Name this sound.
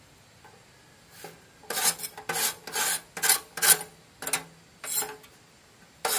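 scraping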